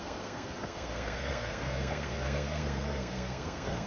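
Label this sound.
snoring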